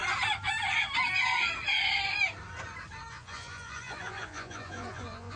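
Chickens clucking and calling, with a rooster crowing loudly between about one and two and a half seconds in, then softer clucking.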